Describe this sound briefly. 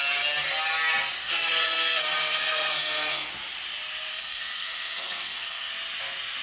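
Angle grinder cutting steel tubing in three long passes, its whine sagging in pitch as the disc bites and recovering as it eases off. Between the cuts it keeps running more quietly.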